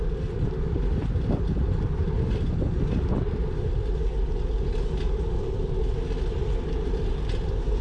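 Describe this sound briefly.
Steady low rumble of a bicycle on the move, road and wind noise on the microphone, with scattered small clicks and rattles.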